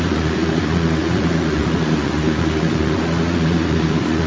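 Steady low hum and rumble of indoor room noise, with no other event standing out.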